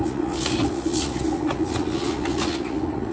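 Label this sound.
paper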